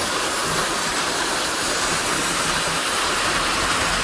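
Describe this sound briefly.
Model trains running on a layout.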